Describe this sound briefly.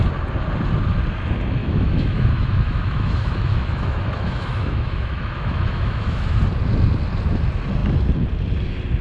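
Steady wind noise on a chest-mounted camera's microphone from riding an electric scooter, mixed with the hiss of its tyres on wet asphalt.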